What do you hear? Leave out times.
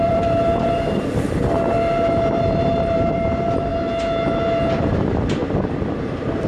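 Electric locomotive horns sounding in long, repeated blasts over the steady running noise and wheel clatter of two express trains passing side by side on parallel tracks.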